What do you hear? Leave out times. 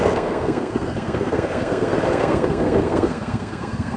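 Motorcycle engine running as it rides along a rough dirt track, its note swelling and easing several times with the throttle, over a rushing noise of wind and road.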